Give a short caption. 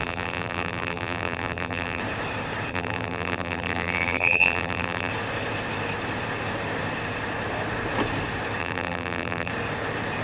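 KiHa 40-series diesel railcar standing with its engine idling, a steady drone.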